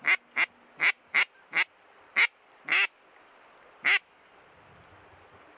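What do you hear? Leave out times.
Duck quacking.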